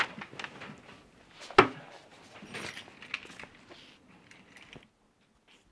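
Hurried rustling of clothes and bedding with a sharp thump about two seconds in, followed by more rustling and light clattering that cuts off suddenly about five seconds in.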